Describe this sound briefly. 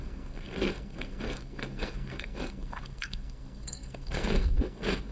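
Close-up crunching and chewing of a crisp sesame cookie, a dense run of irregular crackly crunches. A few dull low thumps.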